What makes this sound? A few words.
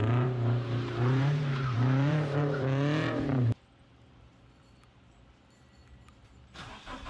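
car engine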